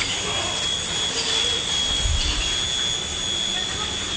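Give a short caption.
Steady high-pitched insect drone: several even, unchanging tones over a faint background.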